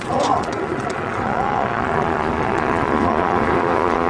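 Young children's high voices chattering, in short rising and falling calls during the first two seconds. A steady rushing noise then grows louder through the second half.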